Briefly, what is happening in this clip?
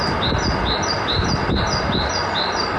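Small garden songbirds, blue tits among them, calling.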